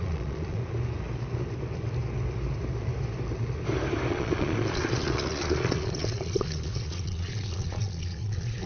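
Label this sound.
water pouring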